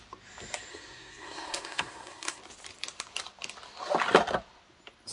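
Clear plastic packaging of a model railway coach being handled: faint crinkling, small clicks and scrapes, with a louder spell of rustling about four seconds in.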